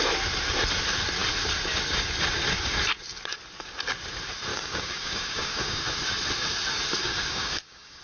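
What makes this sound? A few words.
boat wind noise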